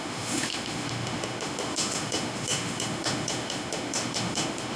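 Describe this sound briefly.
A metal spoon clinking and scraping against a glass dessert cup and a glass jar as Greek yogurt and granola are spooned into the cup: many small clinks.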